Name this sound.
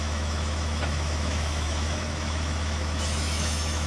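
truck engine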